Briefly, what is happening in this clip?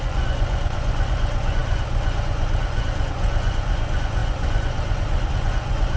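Harley-Davidson Sport Glide's Milwaukee-Eight 107 V-twin idling steadily, warming up from a cold start about five minutes in.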